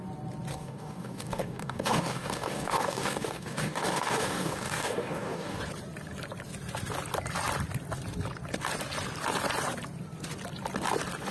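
Gritty chunks being crushed and crumbled by hand under water in a plastic tub: wet crunching, grinding and sloshing in uneven bursts, with a sharp crack about two seconds in.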